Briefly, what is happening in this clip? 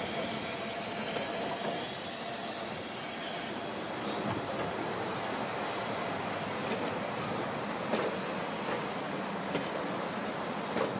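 BR Fairburn 2-6-4 tank steam locomotive and its coaches rolling slowly into the station.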